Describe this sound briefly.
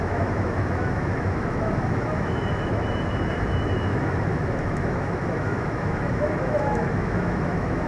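Steady background noise.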